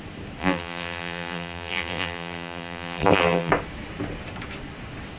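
Small clicks and a short clatter of wires, test leads and tools being handled on a wooden workbench, the loudest clatter about three seconds in.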